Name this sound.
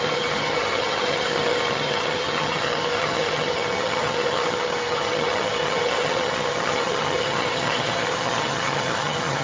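milling machine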